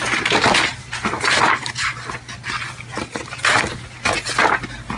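Large sheets of a wallpaper sample book being flipped over by hand, each turn a papery swish, roughly one a second.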